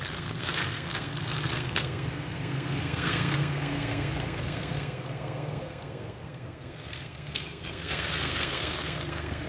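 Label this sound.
plastic bag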